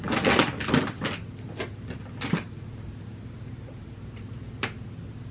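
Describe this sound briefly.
Cat eating dry kibble from a glass bowl.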